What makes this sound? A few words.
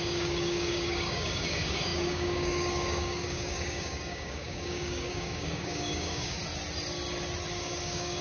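air gun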